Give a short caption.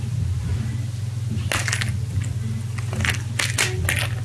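Cat pawing at and biting a fluffy toy: scattered soft clicks and crackles over a steady low hum.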